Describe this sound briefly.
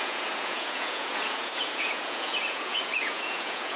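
Outdoor nature ambience: birds giving many short chirps over a steady background hiss.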